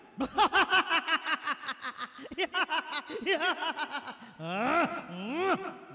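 A person laughing loudly in a dramatised voice: a quick run of short 'ha-ha' bursts, then a few long rising-and-falling peals near the end.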